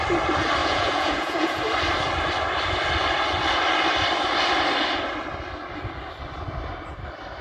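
Engine of a model BD-5 aircraft running steadily with a high, many-toned whine. It gets quieter about five seconds in, as though the plane is moving away.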